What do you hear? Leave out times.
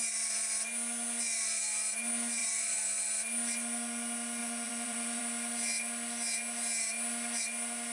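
Bench grinder with a wire wheel running with a steady motor hum, its wire bristles scratching against a small metal washer in repeated short passes to strip rust.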